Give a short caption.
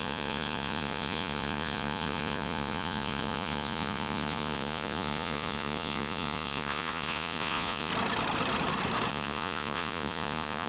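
Old crawler bulldozer's diesel engine running steadily.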